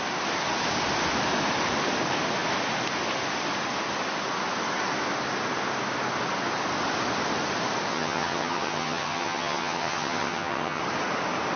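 Steady, even rushing noise with no pitch, with one sharp click about three seconds in.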